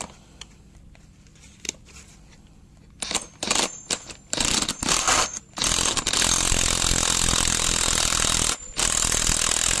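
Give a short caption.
Cordless impact wrench running the top-mount nut down onto a BMW E36 shock absorber's rod.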